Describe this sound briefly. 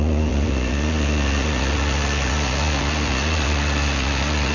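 A 15 hp Suzuki outboard motor running at a steady speed, towing the boat.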